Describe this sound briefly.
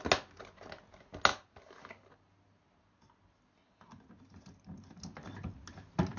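Frozen strawberry pieces click and knock as they drop into a plastic blender bottle.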